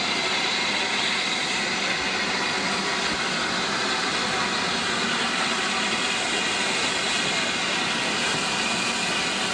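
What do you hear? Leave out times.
Steam locomotive 71000 Duke of Gloucester running slowly through the station with a steady hiss of steam.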